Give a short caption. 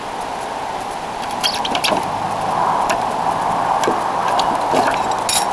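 Light clicks and clinks of steel throwing knives being handled at a wooden plank target, pulled from the board and knocking together in the hand.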